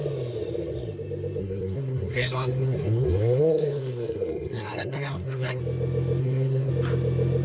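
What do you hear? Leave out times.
Nissan GT-R's twin-turbo V6 running steadily while the car waits to launch.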